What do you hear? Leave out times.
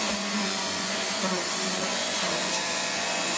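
Electric upright vacuum cleaner running with a steady whine while it burns and smokes at the floor head.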